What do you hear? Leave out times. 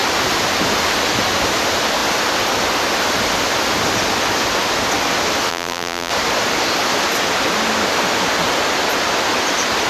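Fast mountain river with white water rushing, a steady, even rush of water.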